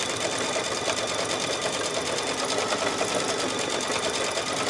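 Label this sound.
embroidery machine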